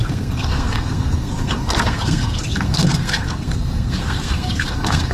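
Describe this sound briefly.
Water splashing and dripping as crappie are handled one at a time from a bucket of water.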